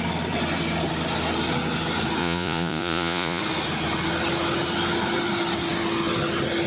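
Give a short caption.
Caterpillar D6R XL bulldozer's diesel engine running steadily as the crawler drives forward.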